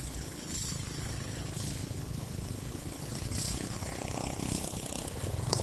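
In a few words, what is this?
combine harvester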